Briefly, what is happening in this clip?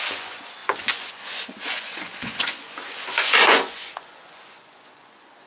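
Handling noise from a handheld camera: scattered clicks, knocks and rustling.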